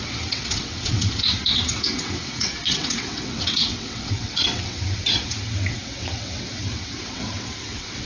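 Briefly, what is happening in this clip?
Sesame-coated sweet potato balls deep-frying in hot oil over a medium flame.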